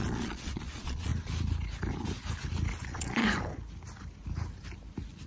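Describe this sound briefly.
Maine Coon cat purring steadily, a low pulsing purr close to the microphone.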